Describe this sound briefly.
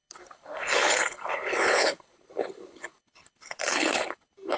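A person chewing and crunching mouthfuls of buffalo innards curry with rice, in irregular bursts with short pauses between them.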